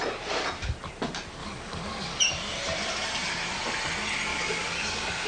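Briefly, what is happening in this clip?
A few knocks and clatters of a glass coffee carafe being handled at a kitchen sink.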